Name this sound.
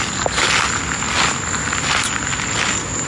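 footsteps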